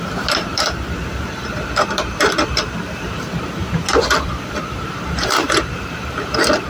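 Wooden graphite pencils clicking and knocking against one another and the tabletop as a hand shuffles them, in irregular light clicks, some in quick pairs, over a faint steady hum.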